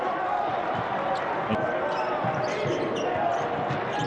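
Basketball game sound: a ball bouncing on the hardwood court over the steady background noise of a sparsely filled arena, with faint distant voices.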